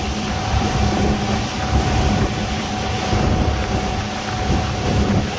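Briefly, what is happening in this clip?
A motorboat running at speed on open sea: a steady engine drone with a constant whine over it, mixed with wind on the microphone and water noise.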